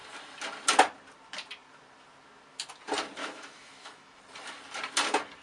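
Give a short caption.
Intermittent clattering and knocking.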